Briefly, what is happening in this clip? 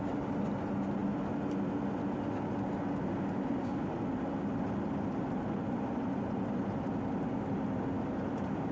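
Truck engine and road noise heard inside the cab while driving. The engine note holds steady.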